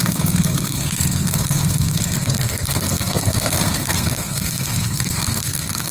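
Open fire of dry palm-leaf stems and leaves burning, crackling with irregular sharp pops over a low steady rush. One pop about two and a half seconds in is louder than the rest.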